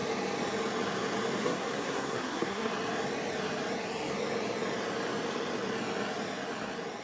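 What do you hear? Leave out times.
Handheld gas torch burning with a steady rushing roar as its blue flame preheats an aluminum tube for TIG welding.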